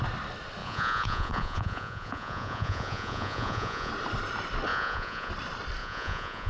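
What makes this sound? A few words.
surf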